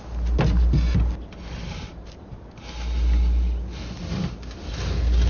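Wooden coffin lid being knocked loose and slid open: one sharp knock a little under half a second in, two smaller knocks just after, then low rubbing and scraping as the lid slides.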